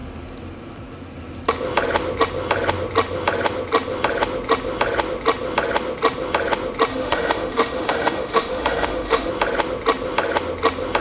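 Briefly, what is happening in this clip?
Playback of an edited skateboarding clip that has been copied and reversed back and forth into a loop, so its sound repeats.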